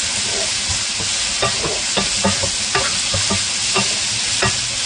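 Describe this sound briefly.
Shredded cabbage and carrot sizzling in a hot metal pan as a wooden spatula stirs and scrapes them, with frequent light knocks of the spatula on the pan.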